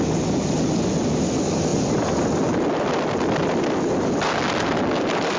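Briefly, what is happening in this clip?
Motorboat engine running steadily while towing, with water rushing and wind buffeting the microphone.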